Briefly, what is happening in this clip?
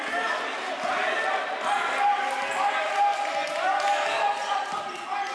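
Basketball game in a large gym: the ball being dribbled on the hardwood court, sneakers squeaking and spectators talking and shouting, echoing in the hall.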